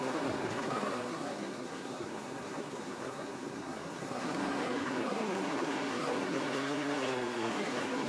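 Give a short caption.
Dodge Ram 1500 pickup's engine revving up and down several times.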